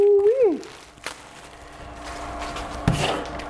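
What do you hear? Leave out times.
Clear plastic wrap crinkling and tearing as it is peeled off a new basketball, with scattered small crackles.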